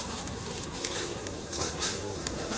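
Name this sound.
cat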